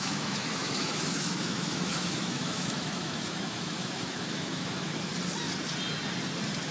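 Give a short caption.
Outdoor background noise: a steady low hum.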